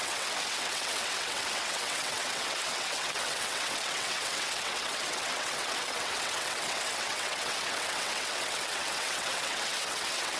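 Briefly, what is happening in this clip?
Steady rush of wind noise over a motorcycle-mounted camera's microphone at highway speed.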